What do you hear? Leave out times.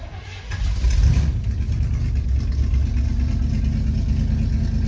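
1971 Chevy C10's 350 small-block V8 cold-starting after months of sitting in freezing weather.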